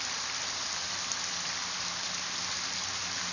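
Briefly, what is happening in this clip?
Steady rain pouring down on a wet street and lawns, an even hiss.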